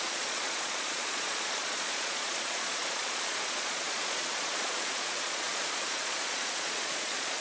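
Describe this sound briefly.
Fast-flowing river water pouring over a low dam spillway and churning through rapids.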